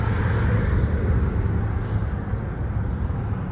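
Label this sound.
traffic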